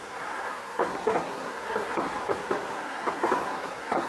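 Aerial fireworks going off: an irregular, quick series of about a dozen sharp bangs and pops, some in close pairs and triplets, each trailing off in a short echo.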